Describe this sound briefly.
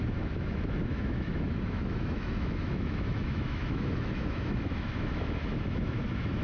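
Yamaha Ténéré 700's parallel-twin engine running at a steady cruising speed, mixed with wind rush over the microphone.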